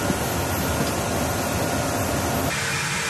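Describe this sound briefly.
Steady jet aircraft engine noise.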